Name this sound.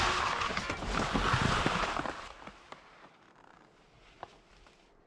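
skis on snow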